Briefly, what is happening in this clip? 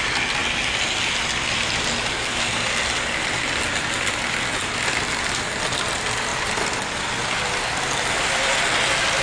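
HO-scale model hyrail truck on a Stanton power drive with brass gears running along the track pulling a string of hopper cars: a steady motor-and-gear whir with a dense ticking of wheels on the rails.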